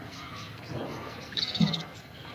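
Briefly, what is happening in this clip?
Budgerigar chick giving short buzzy begging chirps, several times over, while being spoon-fed formula.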